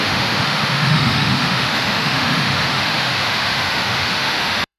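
Heavy rain pouring down steadily, an even hiss that cuts off abruptly near the end.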